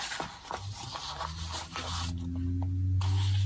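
Paper journal pages being turned and handled: light rustles and small taps of paper and card. A low steady hum comes in about half a second in and grows louder toward the end.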